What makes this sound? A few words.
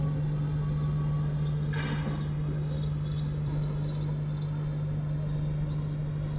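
machine hum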